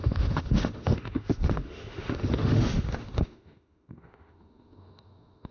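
Rustling, rubbing and knocking from a phone being handled and moved down to the floor, for about four seconds, then quieter with a few soft taps.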